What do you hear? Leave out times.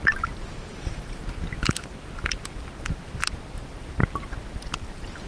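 Water sounds picked up by a snorkeler's camera as it goes under the sea surface: scattered sharp clicks and pops, about eight of them, over a low, muffled water noise.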